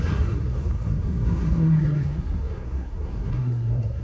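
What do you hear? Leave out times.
Inside a moving city bus: a steady low rumble from the bus and road.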